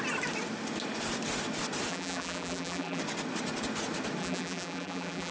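Rapid rubbing and scraping by hand against the bare steel frame of a John Deere 210 garden tractor, many quick strokes in a row.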